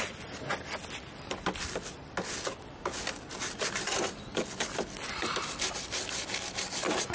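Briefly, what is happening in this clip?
Bristle brush scrubbing a plastic Bruder toy street sweeper truck.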